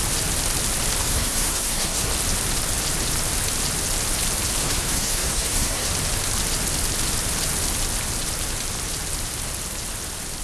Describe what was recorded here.
Inside the forest as it starts to rain. The sound of the water drops on the tree leaves and pouring down the trunks and path. Wahlhausen, Wald, Regen, Innerhalb des Waldes als es zu regnen beginnt. Die Klänge der Wassertropfen auf den Blättern und wie sie die Baumstämme herunterlaufen. Wahlhausen, forêt, pluie, En forêt, alors qu’il commence à pleuvoir. Le son de l’eau qui goutte sur les feuilles des arbres et coule le long des troncs sur le chemin.